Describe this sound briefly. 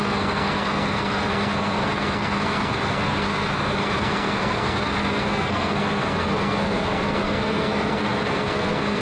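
City buses' diesel engines running close by.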